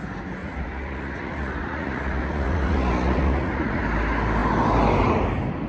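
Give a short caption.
Road traffic.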